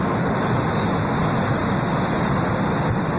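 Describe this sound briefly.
Steady rushing road and wind noise of a car driving, picked up on a camcorder microphone, with no distinct engine note.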